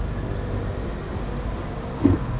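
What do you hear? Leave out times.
An orange kitten mewing.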